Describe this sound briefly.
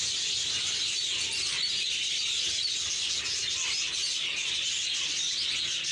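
A large flock of budgerigars chattering all at once: a dense, continuous high chirping that holds steady with no pauses.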